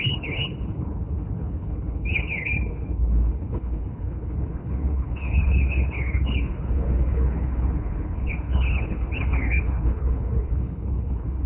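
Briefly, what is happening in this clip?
A small bird chirping.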